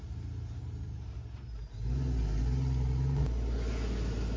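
Detroit Diesel Series 60 12.7-litre engine of a Freightliner FLD semi truck pulling a loaded trailer up to highway speed, heard inside the cab. The engine note dies away briefly about two seconds in, then comes back louder and holds.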